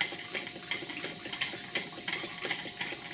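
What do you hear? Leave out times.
Two live-steam model engines, a Cyclope-type hypocycloidal engine and a Vulcan beam engine, running steadily under steam: a fast stream of small ticks and exhaust puffs over a continuous steam hiss.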